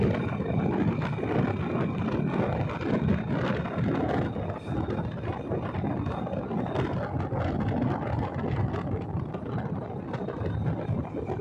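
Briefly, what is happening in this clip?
Motorcycle engine running while riding along a street, with steady road and traffic noise. A faint high whine comes and goes.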